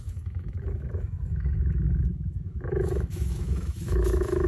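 Cheetah making cat-like, meow-like calls over a low purring rumble: a short call about two and a half seconds in, then a louder, longer one near the end.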